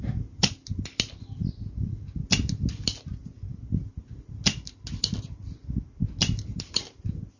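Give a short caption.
Soldering iron working the joints of a CRT socket circuit board: sharp, irregular clicks and ticks as the tip touches the pins, over a low steady rumble.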